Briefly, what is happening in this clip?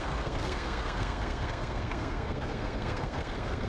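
2017 KTM 125 SX supermoto's single-cylinder two-stroke engine revving hard under acceleration.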